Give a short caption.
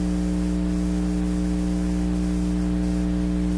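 Steady electrical hum with faint hiss and crackle, unchanging throughout, the background noise of a blank film soundtrack.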